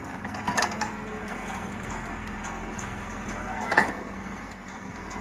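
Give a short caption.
CAT backhoe loader's diesel engine running steadily while its bucket digs soil, with several sharp metallic knocks and clanks from the bucket and arm.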